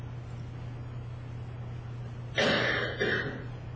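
A person clearing their throat loudly in two quick bursts about two and a half seconds in, over a steady low hum.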